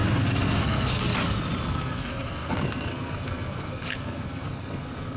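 Heavy truck's diesel engine running as it tows a circus wagon past and away, fading over the first couple of seconds, with a faint high whine slowly falling in pitch. Two short sharp knocks come about a second in and again near four seconds.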